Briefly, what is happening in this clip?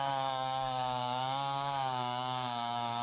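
Two-stroke chainsaw ripping a timber log lengthwise.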